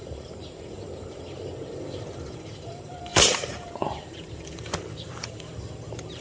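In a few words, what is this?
air rifle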